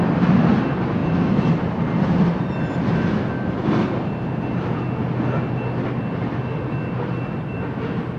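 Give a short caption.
Tail end of a long freight train of tank cars and covered hoppers rolling away, a steady wheel-and-rail rumble with occasional clicks over rail joints, fading as the last car recedes.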